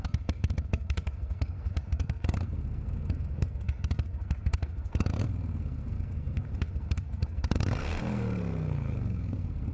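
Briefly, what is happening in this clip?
Stroked 110-cubic-inch Harley-Davidson Evolution V-twin on a 1998 AMS custom chopper, running through a Kesstech exhaust.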